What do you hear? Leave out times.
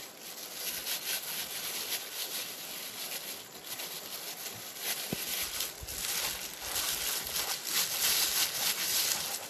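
Steady crackling from a wood cooking fire, with a handful of sharp snaps spread through it.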